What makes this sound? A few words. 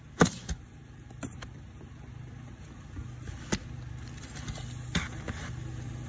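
nail gun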